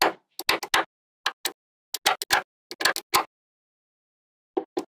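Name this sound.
magnetic balls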